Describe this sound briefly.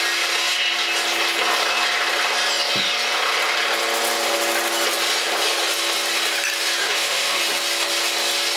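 Loud, harsh scraping noise from styrofoam and plastic rubbed against a contact-miked styrofoam sculpture, amplified and looped live.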